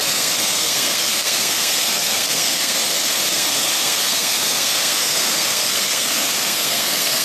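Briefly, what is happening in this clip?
Waterfall plunging into a pool.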